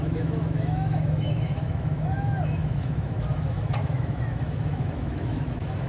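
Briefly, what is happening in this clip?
Busy street-stall ambience: a steady low rumble throughout, with a few sharp clinks of metal spoons against china plates and faint voices in the background.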